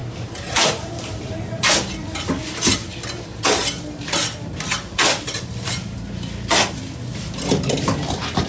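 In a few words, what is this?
metal clinks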